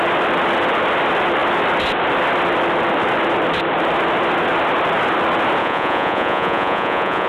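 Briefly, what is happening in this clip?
Radio-controlled model airplane engine running steadily in flight, heard loud and close from a camera mounted on the plane, mixed with wind rush.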